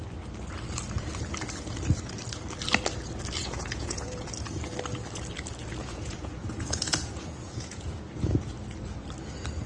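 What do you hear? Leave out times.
A dog biting and chewing raw carrot, with irregular crisp crunches and snaps as it breaks the pieces up.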